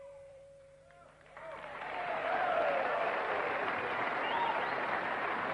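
The last chord of an electric guitar dies away. About one and a half seconds in, a live audience breaks into steady applause with whoops and whistles at the end of the blues number.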